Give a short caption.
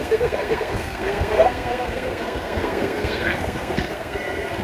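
Clark C30 forklift engine running steadily as the truck is driven at low speed.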